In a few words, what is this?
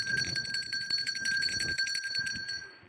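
bell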